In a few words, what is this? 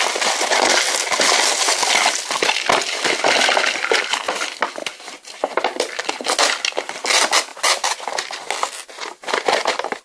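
plastic wrapper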